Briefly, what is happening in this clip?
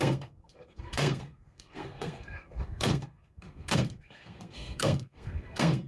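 Pumpkin 50170 electric nailer firing nails into a wooden box.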